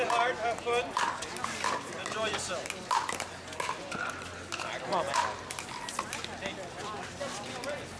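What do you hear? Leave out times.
Background voices of players and spectators talking, with frequent short, sharp pops of pickleball paddles striking hard plastic balls scattered throughout, over a low steady hum.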